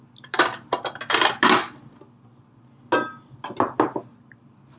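Metal tea stacking tins and their lids clinking and knocking together as they are handled, with a clatter peaking a little under two seconds in and a second, lighter one about three to four seconds in.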